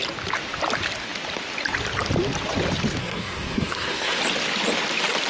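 Light rain falling on a lake and on a kayak: many scattered, sharp drop hits over a steady hiss. A low rumble underneath stops about three and a half seconds in.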